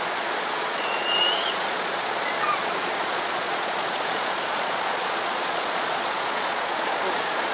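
Buffy fish owl fledgling giving a single high, thin begging call about a second in, rising slightly at its end, as it waits to be fed. A fainter falling note follows about a second later, over a steady background hiss.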